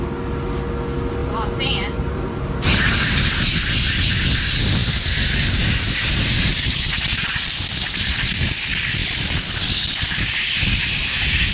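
Compressed-air blow gun hissing loudly and steadily as it blows blast dust off a freshly sandblasted AR lower receiver; the hiss starts suddenly about two and a half seconds in. Before it, a steady machine hum.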